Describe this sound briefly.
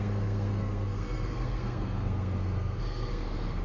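Straight-piped six-cylinder diesel of a Massey Ferguson 6180 tractor running, heard from inside the cab as a steady low drone.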